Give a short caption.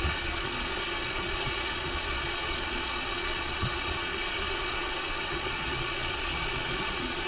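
Vehicle engine running steadily.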